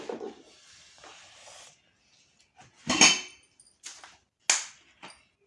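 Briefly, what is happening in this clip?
Kitchen utensils and spice containers being handled at a plastic mixing bowl.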